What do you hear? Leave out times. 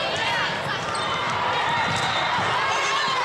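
Live sound of an indoor volleyball match: the ball being struck and bouncing, with many players and spectators calling out and chattering throughout.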